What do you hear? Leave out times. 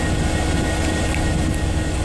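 Steady rumble in the cab of a WDP4 diesel locomotive, its EMD 16-cylinder two-stroke diesel engine running, with a faint steady whine over it and a few sharp clicks scattered through.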